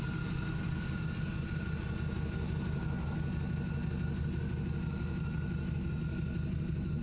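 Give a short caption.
A 1955 Chevrolet pickup's LT1 V8, a 5.7-litre engine out of a 1995 Impala SS, idling steadily. A thin, steady whine sits above the engine note.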